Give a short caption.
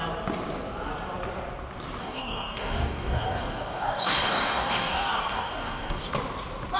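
Badminton rally.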